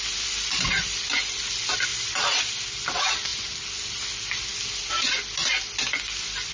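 Sliced shallots, garlic, lemongrass and other aromatics sizzling in hot oil in a wok, with a metal spatula scraping and knocking against the pan every second or so as they are stirred. The aromatics are being sautéed until they wilt.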